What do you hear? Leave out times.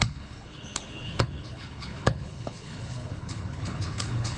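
Butcher's cleaver knocking on a wooden log chopping block while cutting mutton.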